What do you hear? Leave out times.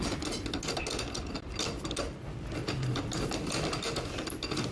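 Metal parts and a lathe chuck being handled, with scattered clicks and clanks.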